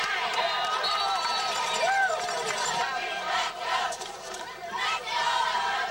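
Crowd of spectators in the stands talking and calling out over one another, a steady babble of many voices with a few louder shouts rising above it.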